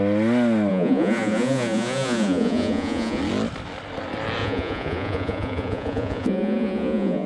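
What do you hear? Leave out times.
KTM 300 EXC two-stroke enduro motorcycle engine revving up and down again and again under blips of throttle while climbing and descending rough dirt.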